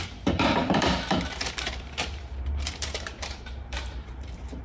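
Plastic packaging rustling and the light clicking and clatter of plastic drone propeller guards (hulls) being unpacked and handled on a cutting mat. The loudest clicks come in the first second or so, then quicker, softer clicks die away.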